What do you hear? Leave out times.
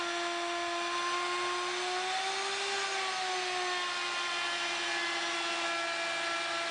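Router motor whining steadily as the bit cuts a raised-panel profile into MDF, its pitch wavering slightly under load. A dust-extraction vacuum runs through the hose on the router's base.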